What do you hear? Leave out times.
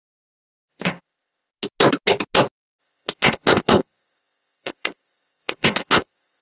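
Small magnet balls snapping together: short sharp clicks in quick clusters, with dead silence between them.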